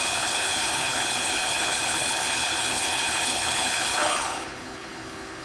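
Citizen B12 CNC Swiss-type lathe running with a loud, steady high whine. About four seconds in, the whine winds down with a quick falling tone, leaving a quieter steady machine hum.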